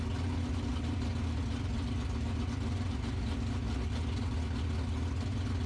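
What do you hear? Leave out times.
Drag-racing Camaro's engine idling steadily, heard from inside the cockpit.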